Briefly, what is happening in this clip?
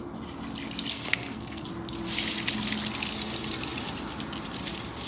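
Water being poured onto potted plants, splashing and trickling into the soil in uneven spurts, over a faint steady hum.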